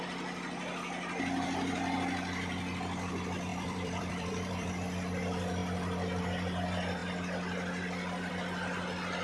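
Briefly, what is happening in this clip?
Old Belarus tractor diesel engine running steadily, driving a flour mill (atta chakki) through a flat belt.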